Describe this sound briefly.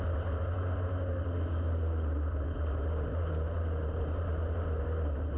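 Dirt-track race car's engine running on the track, loud and steady, heard from inside the cockpit.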